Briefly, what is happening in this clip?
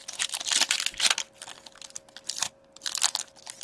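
Crinkling and crackling of a trading-card pack wrapper and cards being handled by hand, in irregular bursts, with a faint steady hum underneath.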